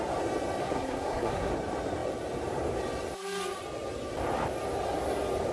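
A faint, steady low rumble of outdoor background noise, with a brief dropout about three seconds in.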